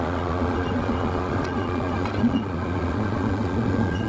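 Train passing close by: the DB class V 60 diesel shunting locomotive's engine running steadily, with the coach wheels rumbling on the rails. A couple of sharp clicks come about two seconds in.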